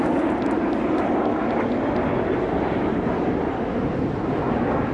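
Kawasaki T-4 twin-engine jet trainers flying overhead: a steady, unbroken rumble of jet engine noise, a little stronger in the first couple of seconds.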